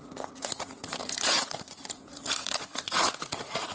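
Thin paper wrapper of a Panini sticker pack being torn open and crinkled by hand, in several short bursts, the loudest about one and a half seconds in.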